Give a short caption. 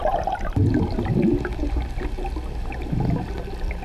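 Muffled underwater water noise picked up by a GoPro in its waterproof housing: gurgling and sloshing with scattered clicks and knocks.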